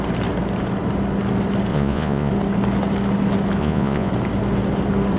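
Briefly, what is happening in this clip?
Car ferry Teshima's engines drone steadily as it approaches, a low hum over a steady hiss, growing slightly louder.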